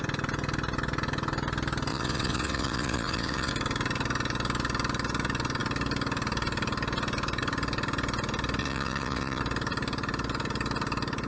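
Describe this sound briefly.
Fishing boat's engine running steadily with the boat under way.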